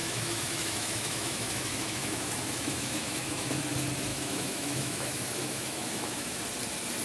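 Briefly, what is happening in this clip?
Märklin H0 model BR 23 steam locomotive running along the track with a train of wagons.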